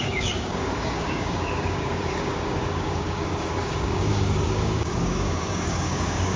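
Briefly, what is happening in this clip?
Outdoor city ambience: a steady rumble of distant traffic.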